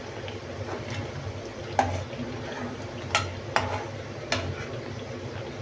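Thattai deep-frying in hot oil with a steady sizzle, while a perforated metal ladle knocks sharply against the metal kadai about five times as fried pieces are lifted out.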